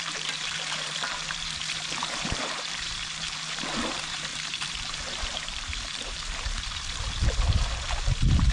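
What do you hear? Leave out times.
Pieces of piau fish frying in hot oil in a frying pan: a steady sizzling hiss with many tiny pops.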